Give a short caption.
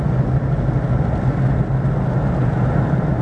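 Steady car road and engine noise heard from inside the cabin of a moving car.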